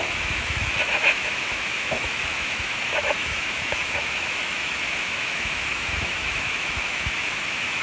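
Steady hiss of room tone through a phone microphone, with a few faint soft thumps.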